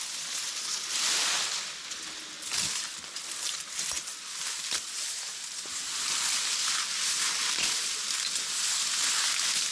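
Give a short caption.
Rustling of elephant grass (BRS Kurumi) leaves as stalks are gathered and cut by hand, with about half a dozen sharp snaps as stalks are cut through.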